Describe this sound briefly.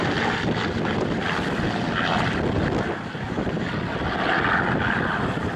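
Rolls-Royce Merlin piston engines of a Spitfire and a Hurricane droning steadily as the two propeller fighters fly past in formation.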